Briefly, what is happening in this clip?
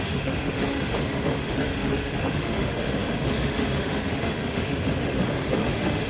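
Empty coal hopper cars of a long freight train rolling past, a steady rumble and clickety-clack of steel wheels over the rail, with a few thin, steady high ringing tones from the wheels over it.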